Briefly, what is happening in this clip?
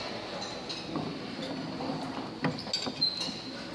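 Buffet dining-room din with indistinct background chatter, broken by a few sharp clinks of a metal serving spoon against a plate.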